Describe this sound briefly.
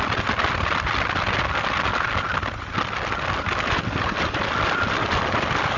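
Cruiser motorcycle running at steady cruising speed, with engine rumble under a constant rush of wind and road noise.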